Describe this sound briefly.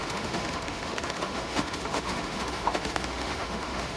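Rain falling on a car window, heard from inside the car: a steady hiss of rain with many small drop ticks on the glass.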